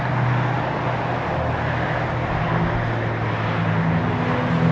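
Steady outdoor background noise with a low motor-vehicle engine hum.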